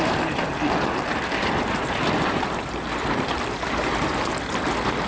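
Steady wind rushing over the microphone with water lapping, a continuous rushing noise with no distinct events.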